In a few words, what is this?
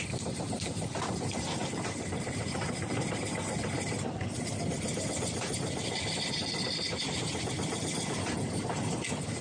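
sandpaper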